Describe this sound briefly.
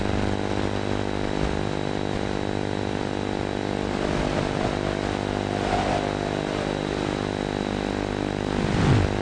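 Steady, unchanging buzz from the analog FPV video link's recorded audio channel.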